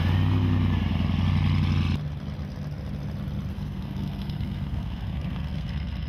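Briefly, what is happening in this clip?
Hot rod engines with loud exhausts running as the cars drive off, in short clips cut together.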